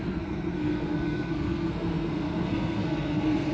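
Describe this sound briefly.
Electric suburban passenger train running at a station platform.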